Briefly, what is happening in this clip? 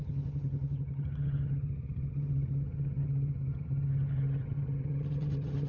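Kawasaki Z650RS parallel-twin engine idling with an even pulse.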